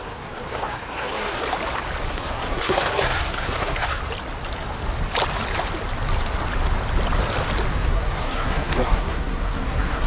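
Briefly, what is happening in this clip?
Outdoor river ambience: wind rushing on the microphone over the wash of river water.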